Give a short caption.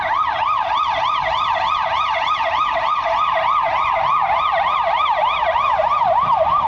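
Siren of a Fiat Ducato fire-service water rescue van on emergency signals: a fast rising-and-falling yelp that grows steadily louder as the van approaches.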